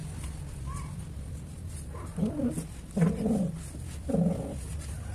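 Domestic cat giving three short, low calls about a second apart, with a sharp click near the end.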